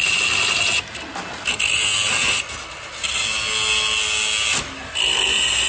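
Handheld cordless drill running in repeated spurts of about a second each with short pauses between, driving fasteners out of a wooden shipping crate.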